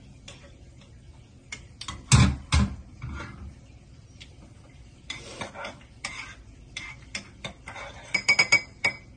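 Kitchenware being handled: a metal spoon clicking and scraping against a saucepan and dishes, with scattered clicks throughout. A loud knock comes about two seconds in, and a quick run of ringing metallic clinks near the end.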